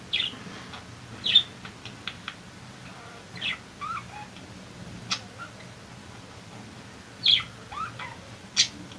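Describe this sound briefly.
Budgerigar warbling and chattering: scattered short chirps and soft warbled runs.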